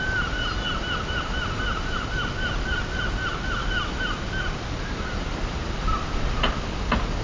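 Spinning fishing reel being wound, giving a high squeaky whine that wavers about four or five times a second for a few seconds; two sharp clicks follow near the end.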